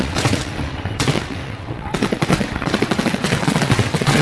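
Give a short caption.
Aerial fireworks.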